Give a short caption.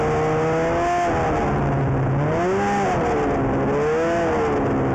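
Polaris 800 two-stroke snowmobile engine under load, revving up and down over and over as the throttle is worked.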